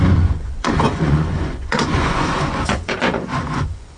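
A plastic tub of vinegar with a saw blade in it being shifted about on a wooden workbench: several sharp knocks roughly a second apart with rough scraping between them.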